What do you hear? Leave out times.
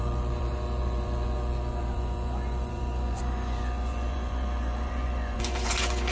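A steady electrical hum throughout.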